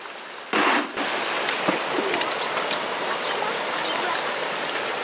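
Outdoor ambience: birds chirping and faint voices over a steady background hiss. A brief loud rush of noise comes about half a second in.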